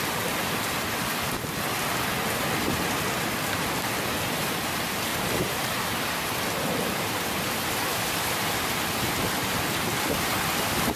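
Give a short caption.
Heavy thunderstorm rain pouring down in a steady, dense hiss, with a few sharp ticks of drops striking close by.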